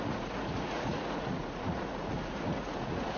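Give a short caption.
Heavy thunderstorm downpour: dense, steady rain noise with no break.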